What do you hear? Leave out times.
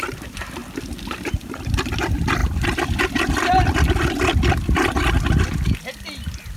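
Male dromedary camel in rut gurgling and rumbling as it courts the females.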